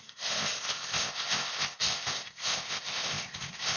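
Rustling of garments being handled, in several long swishes with short breaks between them.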